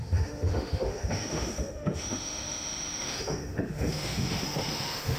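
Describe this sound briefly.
Freight container wagons rolling past close by, wheels knocking over the rail joints with a steady high-pitched wheel squeal over the rumble.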